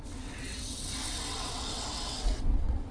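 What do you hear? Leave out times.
Gravity-feed Iwata Eclipse airbrush spraying paint at turned-down pressure in short bursts that start and stop, over a steady low hum.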